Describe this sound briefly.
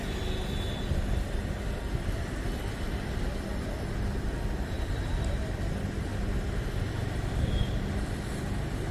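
Passenger coaches of an express train rolling slowly past on the next track, with a steady low rumble of wheels on rails. The train is slowing after an emergency chain pull.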